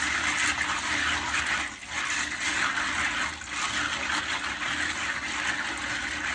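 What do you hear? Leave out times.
Tap water running into a plastic bowl while hands scrub clams in a plastic basket, the shells knocking and clicking against each other.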